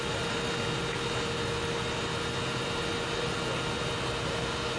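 Tractor engine running steadily, with a constant whine over the drone.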